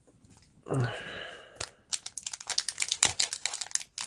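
Foil wrapper of a Magic: The Gathering draft booster pack being torn open by hand: a dense run of crackling and tearing from about halfway in.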